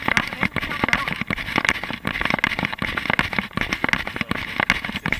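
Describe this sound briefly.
A runner's footfalls on a paved path, with rapid knocking and rattling from a body-worn camera jostling with each stride.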